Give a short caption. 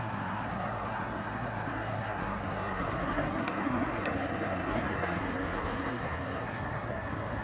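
JCB telehandler's diesel engine running steadily as it handles logs.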